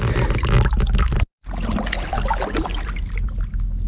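Hands groping in a water-filled crab burrow in mangrove mud: water trickling and sloshing, with many small clicks.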